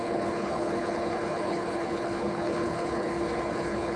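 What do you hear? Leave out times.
A steady hum holding several fixed tones over a faint hiss, unchanging throughout.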